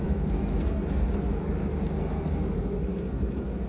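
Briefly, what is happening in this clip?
Volvo B7R bus's diesel engine and drivetrain heard from inside the cabin while under way, a deep steady rumble with road noise.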